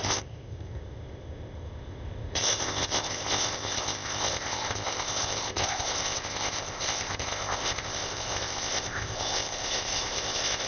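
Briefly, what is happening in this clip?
Flux-core wire-feed welding arc from a Harbor Freight welder, crackling and spitting steadily as steel strut channel is welded to a pipe.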